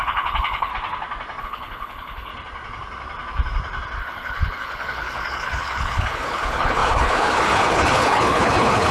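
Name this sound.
train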